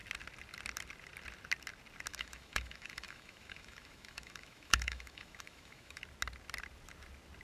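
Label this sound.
camera handling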